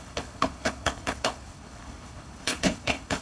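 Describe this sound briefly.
Light slaps of a cat's paw against a person's hand: three quick pats.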